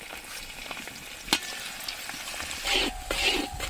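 Chopped garlic sizzling in hot vegetable oil in a large wok. From about three seconds in, a perforated metal skimmer scrapes and stirs it in a few quick strokes.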